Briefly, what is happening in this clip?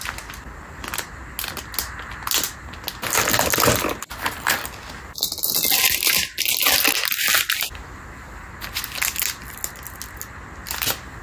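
Plastic packaging crinkling and being torn open by hand.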